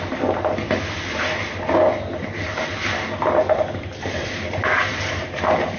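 A hand mixing and squeezing cauliflower florets coated in a wet chilli-powder and cornflour masala in a plastic bowl: irregular soft squelching and rustling as the coating is worked onto the florets before frying.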